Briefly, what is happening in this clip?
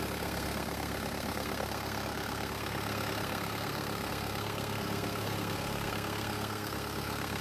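Caterpillar 262C skid steer loader's diesel engine running steadily, heard close up in the open engine compartment.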